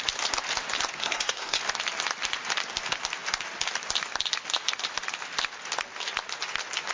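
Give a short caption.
Large audience applauding steadily, a dense mass of clapping.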